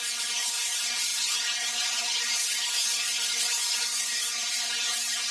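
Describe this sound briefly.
Zeusaphone ZX-160 singing Tesla coil discharging, its arcs buzzing loudly at one steady pitch with a hiss above it.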